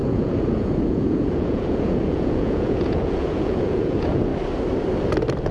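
Steady wind rushing over an action camera's microphone in paraglider flight, a loud, deep buffeting of air.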